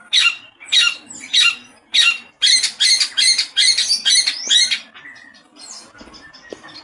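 Long-tailed shrike giving a run of harsh, high chattering calls that come faster toward the middle, then trail off into fainter scattered notes in the last couple of seconds.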